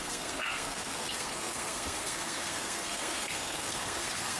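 Floodwater rushing over a driveway and around an overwhelmed culvert: a steady hiss of running water. A few faint short chirps come through it.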